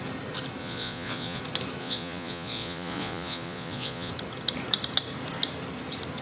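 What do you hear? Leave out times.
Glass stirring rod clinking and scraping against the inside of a glass Erlenmeyer flask while stirring a slurry of ash in hydrochloric acid.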